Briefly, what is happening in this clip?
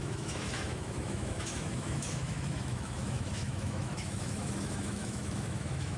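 Small river ferry's engine running steadily at idle while moored at the landing, mixed with motorbike engines as riders drive off the ramp, with occasional clicks and knocks.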